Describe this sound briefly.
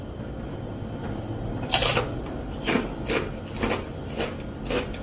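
Scattered knocks of a kitchen knife on a plastic cutting board while jalapeño slices are chopped.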